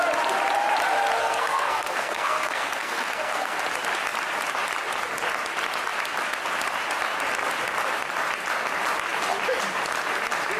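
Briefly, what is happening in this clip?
Audience applauding.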